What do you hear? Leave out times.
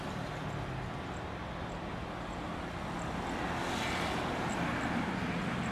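Boeing 787-9 Dreamliner's GE GEnx engines running at taxi power as the airliner rolls slowly along: a steady low hum with a faint whine, rising and falling in slow swells of jet hiss.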